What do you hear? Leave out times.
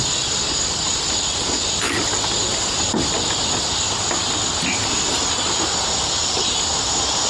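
Steady insect chorus, with a few light clicks and taps from hands working at a car's headlight and bumper.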